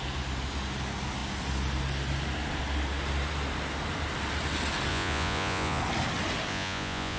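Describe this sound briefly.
Cars driving past on a rain-soaked road, their tyres hissing on the wet surface, swelling and fading several times over steady rainfall.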